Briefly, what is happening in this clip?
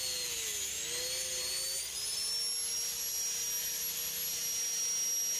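Small electric angle grinder cutting through the fibreglass flange of a mould, its motor whine dipping and recovering in pitch again and again as the disc bites and eases off.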